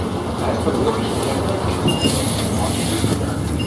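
Steady rumble of a moving city bus heard from inside the cabin, with a couple of short high beeps, one about two seconds in and one near the end.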